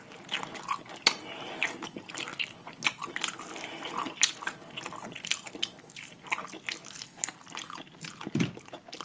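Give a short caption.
A person eating fried chicken legs: biting and tearing meat off the drumstick bone and chewing, with many short irregular clicks and crunches.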